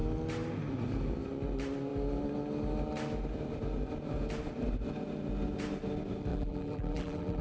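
Yamaha FZ-09 (MT-09) 847 cc three-cylinder engine under light throttle while riding. There is a gear change about half a second in, after which the engine note climbs slowly and steadily as the bike gathers speed.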